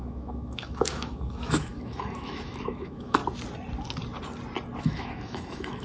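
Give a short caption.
A man eating fusilli pasta in pesto straight from the plate with his mouth: quiet chewing with scattered small clicks.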